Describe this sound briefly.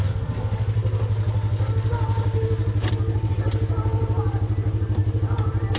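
An engine idling steadily close by, with an even fast pulse and a strong low hum.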